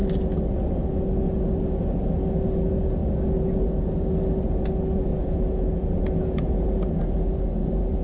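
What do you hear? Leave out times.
Cabin noise of an Airbus A321 taxiing, heard from a seat behind the wing: its IAE V2500 engines run at taxi power under a steady low rumble with a constant hum.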